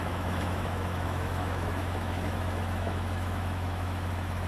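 Massey Ferguson 7250's three-cylinder diesel engine droning steadily under load as it pulls an 8-ft rotavator with the blades working fully down in the soil.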